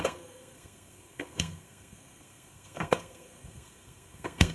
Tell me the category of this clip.
Sound effects > Objects / House appliances